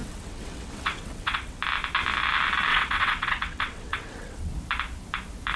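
Thermo Scientific Mini 900 ratemeter's loudspeaker clicking with detected counts from its probe, each click a detected count. The clicks come in short spurts and run together into a continuous rattle for nearly two seconds, starting about two seconds in.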